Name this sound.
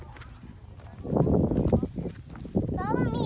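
child footsteps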